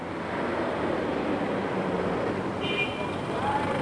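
City street traffic noise, a steady hum of passing vehicles, with a brief high squeal about three seconds in.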